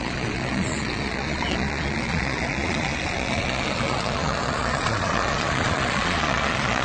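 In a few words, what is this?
water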